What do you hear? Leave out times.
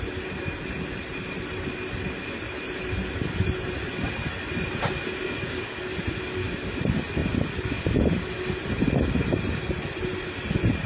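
Loaded iron ore train wagons rolling past on steel rails: a steady rumble with a thin, steady high whine over it, and a run of louder clunks from the wagons late in the stretch.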